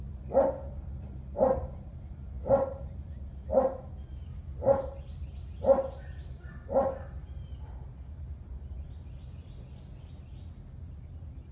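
A dog barking seven times, about once a second, then falling quiet.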